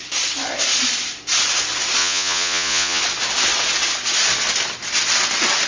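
Aluminium foil crinkling and rustling as a sheet is folded and pressed around a whole fish, with one short lull about a second in.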